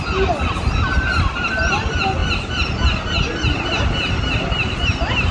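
Many birds calling and chirping at once, a dense chatter of short rising and falling notes, over a low rumble of wind on the microphone.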